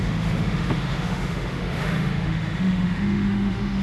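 A steady low hum of a running motor, its pitch stepping up slightly about three seconds in.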